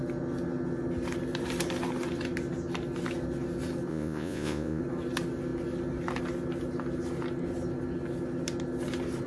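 Steady low hum in the room, with scattered soft rustles, crinkles and clicks of a plastic zip-top bag and gloved hands handling egg-dipped shrimp and flour.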